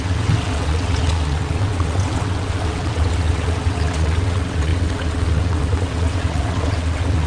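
Steady low drone of a running engine, with an even hiss over it.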